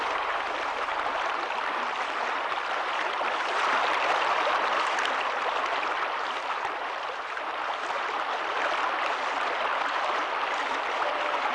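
Fast mountain river rushing through rocky rapids: a steady wash of white water.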